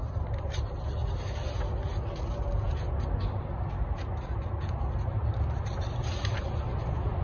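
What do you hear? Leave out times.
Pages of a paper book being turned and smoothed flat by hand: soft paper rubbing and rustling over a steady low rumble.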